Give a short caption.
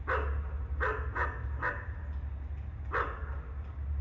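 A dog barking repeatedly, about nine short barks at irregular intervals, some in quick runs of two or three, over a steady low hum.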